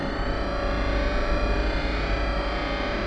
Sound effects > Other
Deep Space Resonance
A deep, low-frequency drone with sub-bass resonance, evoking the hum of a massive spaceship engine or the ominous presence of unknown cosmic forces. Perfect for sci-fi atmospheres, space exploration, or suspenseful futuristic settings. Effects recorded from the field. Recording gear-Tascam Portacapture x8 and Microphone - RØDE NTG5 Native Instruments Kontakt 8 REAPER DAW - audio processing
ambient, dark, drone, energy, sci-fi, spaceship, sub-bass, tension